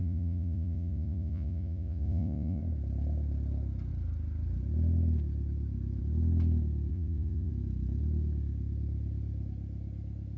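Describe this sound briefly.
Mitsubishi Colt Ralliart's 1.5-litre turbocharged four-cylinder engine running, with a string of short throttle blips.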